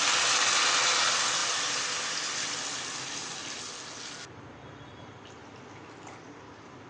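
Water poured from a steel tumbler into a hot kadai of vegetables frying in oil: a loud hiss starts as the water hits and fades away over about four seconds, leaving a softer sound of pouring and simmering.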